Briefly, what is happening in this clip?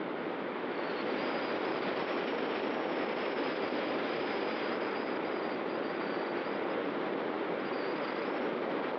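Air rushing over an ASW 19 sailplane's wing and the camera mounted on it in gliding flight, a steady wind noise that swells and eases with the airflow.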